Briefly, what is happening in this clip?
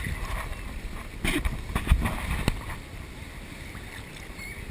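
Sea water lapping and sloshing against a camera held at the surface.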